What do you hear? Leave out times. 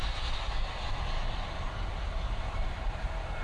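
Jet airliner's engines: a deep, steady rumble with a faint whine above it.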